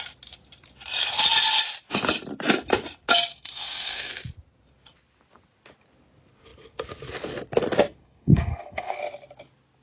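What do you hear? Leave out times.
Small hard toppings poured from plastic bottles into a glass dish of slime, rattling and clinking as they fall, in several separate pours.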